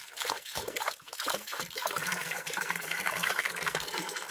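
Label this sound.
fountain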